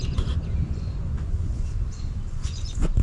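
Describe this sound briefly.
Outdoor ambience.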